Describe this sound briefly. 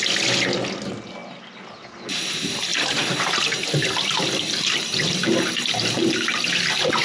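Tap water running into a stainless steel sink as dishes are rinsed by hand, in two stretches with a short break between.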